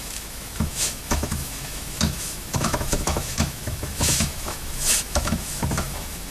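Typing on a computer keyboard: irregular keystrokes as a variable name is entered.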